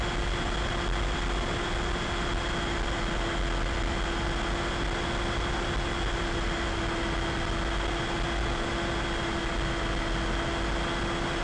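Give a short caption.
Electric pusher motor and propeller of an EasyStar II RC foam plane running at a steady cruise throttle: an even hum with a high whine above it. It is heard through the plane's onboard camera along with low wind rumble on the microphone.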